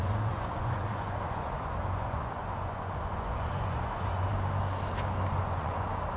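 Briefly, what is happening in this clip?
A steady low mechanical hum, like an engine running nearby, over a constant outdoor noise bed.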